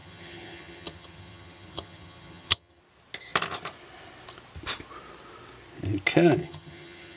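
Light clicks and clatter of a small camera lens assembly and other small parts being handled and set down on a stainless steel work surface, with one sharper click partway through.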